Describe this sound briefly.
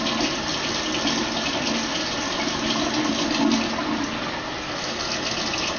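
Bathroom faucet running steadily, its thin stream splashing into the sink basin and around cupped hands.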